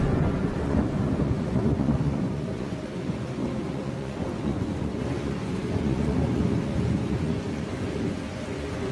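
Low rolling thunder rumbling over rain, with a louder peak about two seconds in.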